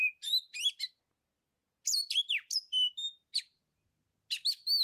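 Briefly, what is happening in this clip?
Oriental magpie-robin (kacer) singing.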